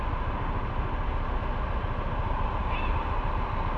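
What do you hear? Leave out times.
Motorcycle on the move: steady engine and wind noise.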